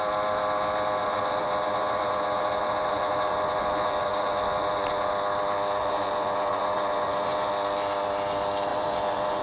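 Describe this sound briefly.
A vehicle's engine running steadily under way.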